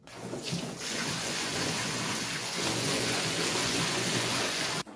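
Water pouring from a plastic bucket and splashing into a small inflatable paddling pool, a steady rushing gush that builds over the first second and stops abruptly near the end.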